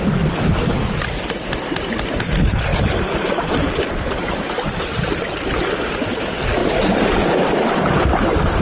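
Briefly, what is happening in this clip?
Wind buffeting the microphone over the wash of the sea against shore rocks, with scattered short knocks from handling the rod and spinning reel while a fish is played.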